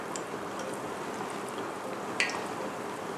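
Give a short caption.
Ground-chicken balls deep-frying in a pot of hot oil: a steady sizzle with scattered small pops and crackles.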